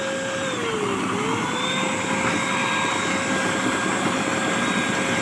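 Handheld electric paint spray gun running steadily while spraying roof-tile paint, a motor whine over a hiss of spray. Its pitch sags briefly about half a second in and then recovers.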